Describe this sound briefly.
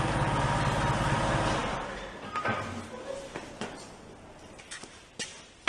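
Forklift engine running steadily.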